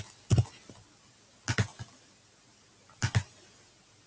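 Keystrokes on a computer keyboard and mouse clicks, a few short pairs of sharp clicks about a second apart, made while editing code and clicking a button to re-run the check.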